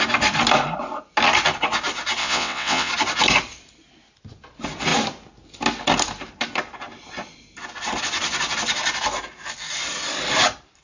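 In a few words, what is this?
electric toothbrush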